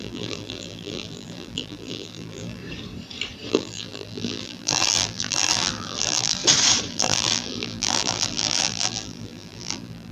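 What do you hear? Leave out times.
Close-miked crunching and chewing of powdery, refrozen freezer-frost ice, with a metal spoon digging into the ice in a glass bowl.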